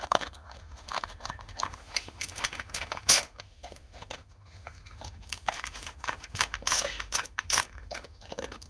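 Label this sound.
dog eating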